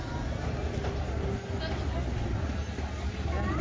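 Busy market-street ambience: a steady low rumble of traffic and motorbikes with faint voices of passers-by. Near the end, nearby speech grows louder.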